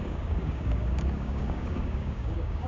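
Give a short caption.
Road traffic on a snowy city street.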